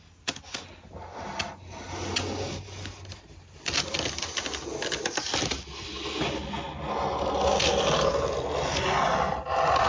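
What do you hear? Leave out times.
Black felt-tip pen scratching across thick white paper as a drawn line is traced.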